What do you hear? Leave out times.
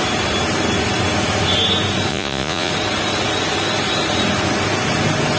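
Steady background noise, a hiss and rumble at an even level throughout, with a few faint short high tones here and there.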